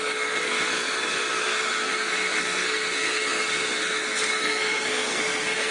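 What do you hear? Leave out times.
Upright vacuum cleaner running steadily on carpet, a constant motor whine.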